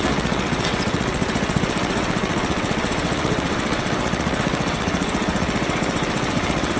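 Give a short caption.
Small gas engine of a portable bandsaw sawmill running steadily with a fast pulsing beat.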